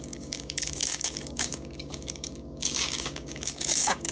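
Foil wrapper of a Pokémon TCG Darkness Ablaze booster pack crinkling and tearing as it is opened by hand, in irregular crackly bursts that are busiest from about three to four seconds in.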